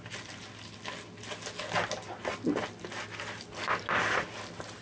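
Wooden spoon stirring a soft ricotta and parmesan cheese mixture in a mixing bowl: quiet, irregular scraping strokes, with a louder scrape or knock of the spoon against the bowl about four seconds in.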